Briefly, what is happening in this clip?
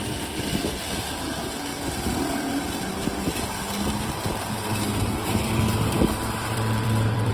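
Makita DLM464 36-volt cordless lawn mower running as it is pushed through long dry grass.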